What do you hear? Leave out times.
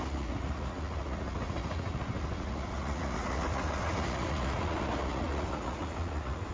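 Long BNSF freight train of open-top freight cars rolling past at speed: a steady loud rumble of steel wheels on rail with rhythmic clickety-clack over the rail joints.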